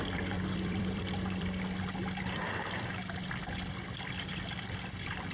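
Steady trickle of running water, with a low hum underneath.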